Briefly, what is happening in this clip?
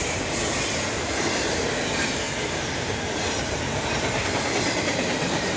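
Double-stack container well cars of a freight train rolling past at close range: a steady rumble and clatter of steel wheels on the rails, with occasional sharper clanks.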